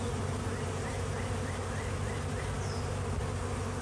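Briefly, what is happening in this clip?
Honeybees buzzing at a busy hive entrance, a steady drone of many foragers flying in and out, the sign of a strong nectar flow coming in.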